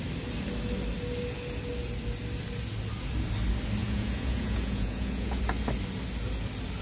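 Steady hissing sizzle of steak chunks searing on a gas grill, with a low rumble underneath.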